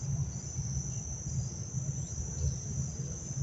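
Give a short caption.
Insect chorus with a steady, unbroken high-pitched trill, over a low rumble.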